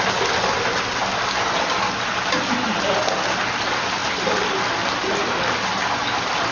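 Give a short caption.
Chicken karaage deep-frying in a commercial stainless deep fryer, the hot oil sizzling steadily.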